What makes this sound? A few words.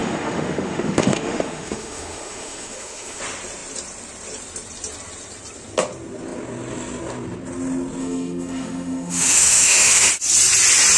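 fireworks; frying fish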